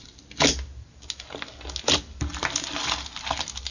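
Hands squeezing and stretching a large blob of clear slime mixed with makeup: two sharp pops, the louder about half a second in and another about two seconds in, then a run of fast sticky crackles as the slime is pulled apart.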